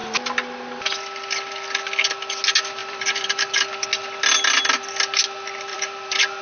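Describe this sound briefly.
Metal clicking and rattling from a 6-inch Dawn Tools bench vice as its main screw is wound into the slide by the sliding bar handle.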